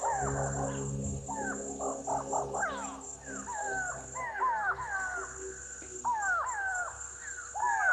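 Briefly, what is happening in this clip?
Several wild animals calling in short, falling whistled notes, many overlapping in quick runs, over a steady high insect drone.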